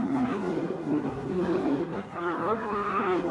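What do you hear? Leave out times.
A fight between several lions: continuous, loud roaring from the brawling cats, with no let-up.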